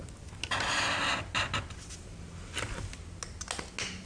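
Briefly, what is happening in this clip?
Plastic highlighter caps clicking off and on with single sharp clicks, between short stretches of highlighter tips scratching across paper as colours are swatched.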